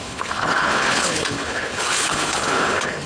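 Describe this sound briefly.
Soft rustling of dry scrub and clothing, with several sharp clicks and snaps: people moving about in brush.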